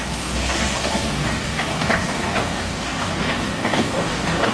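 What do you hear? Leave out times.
Steam train running on the line: a steady rumble with many clicks of the wheels over the rail joints.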